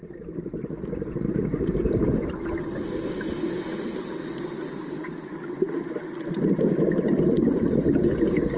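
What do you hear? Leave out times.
Scuba regulator breathing underwater, heard through a GoPro's waterproof housing: exhaled bubbles rumbling and gurgling in long surges.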